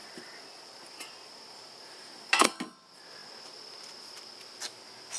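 A metal stockpot lid lifted off and handled, with a sharp clank about two and a half seconds in and another near the end. Under it a steady, high-pitched insect chirring.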